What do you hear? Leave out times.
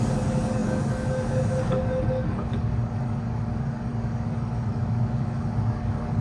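Interior of an MTR M-Train metro car: a steady electrical hum over running rumble as the doors close and the train pulls out of the station into the tunnel.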